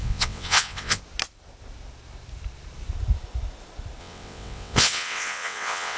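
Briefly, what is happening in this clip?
Several short, sharp clicks and cracks from rifle gear.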